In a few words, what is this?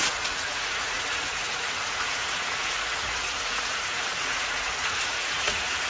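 simmering broth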